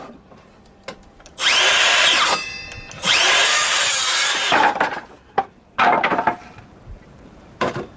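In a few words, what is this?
power tool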